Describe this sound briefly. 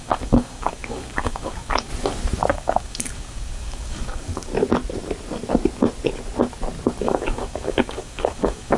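Someone chewing cream puffs topped with whipped cream and chocolate chips: many quick, irregular mouth clicks and smacks with a little crunch.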